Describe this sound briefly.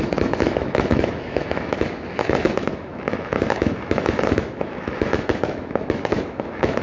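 Many fireworks going off at once: a constant crackle and popping of firecrackers.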